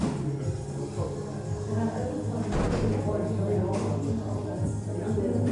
gelsenkirchen-horst, markenstrasse - zum engel